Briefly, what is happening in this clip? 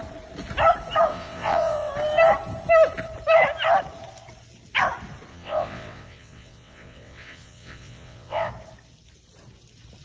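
A pack of beagles baying on the track of a swamp rabbit, several voices overlapping.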